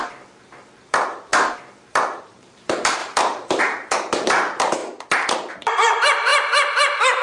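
A slow clap: single hand claps about a second apart that speed up into quicker and quicker clapping. About six seconds in it gives way to a fast run of repeated high, pitched chirps, about four a second.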